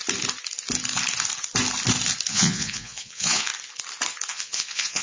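Foil-lined plastic biscuit wrapper crinkling and tearing as it is pulled open by hand, in quick irregular crackles.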